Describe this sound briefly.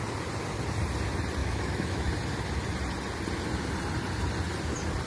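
Several small fountain jets splashing steadily into a water trough: a continuous rushing hiss of falling water.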